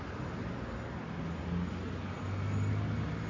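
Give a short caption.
Steady city road traffic: a continuous wash of engine and tyre noise.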